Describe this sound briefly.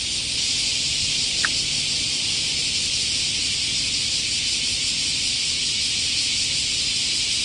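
Steady, dense, high-pitched drone of an insect chorus running unbroken.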